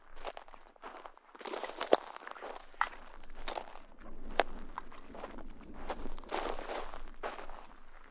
Farm north of Nablus, desert
project trans4m Orchestra